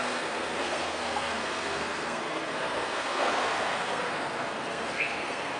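Steady rushing noise of surf and wind on the beach, with one brief high sound about five seconds in.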